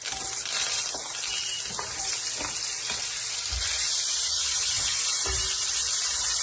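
Chopped red onion and garlic sizzling as they go into hot oil and butter in a stainless steel pan and are stirred with a spatula, with a few light taps and scrapes against the pan. The sizzle grows louder about three and a half seconds in. This is the onion-and-garlic base being sautéed for a risotto.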